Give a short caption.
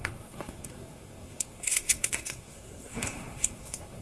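Self-adhesive LED strip being peeled out of a plastic lamp channel.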